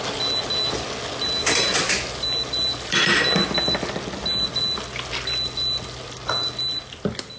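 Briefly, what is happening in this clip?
Eggs being beaten in a ceramic bowl.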